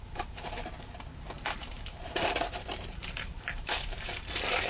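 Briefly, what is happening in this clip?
Plastic shrink wrap on a DVD case being picked at and peeled off by hand.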